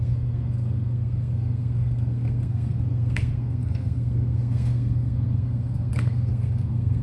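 A steady low hum, with a couple of sharp clicks about three and six seconds in.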